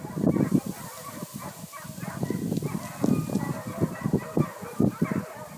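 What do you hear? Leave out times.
Dogs barking in irregular bouts of short barks.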